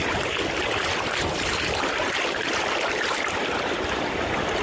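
Shallow seawater splashing and swishing as a small hooked fish on a hand line is dragged through the wash. There is a quick run of short splashes over the first three seconds or so, then a steadier wash.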